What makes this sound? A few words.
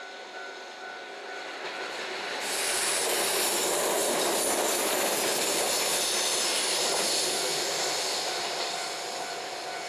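level crossing and locomotive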